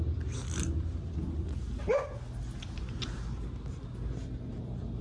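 A cat gives one short meow about two seconds in, sharply rising in pitch, over a low steady hum and a few faint rustles.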